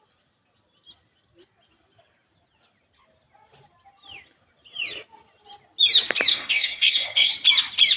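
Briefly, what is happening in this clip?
A bird calling.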